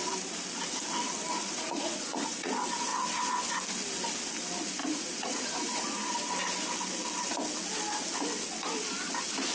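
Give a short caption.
Ground spice paste sizzling in hot oil in a non-stick frying pan while a wooden spatula stirs it, with many small scrapes and taps of the spatula on the pan over a steady hiss. The paste is being sautéed until fragrant.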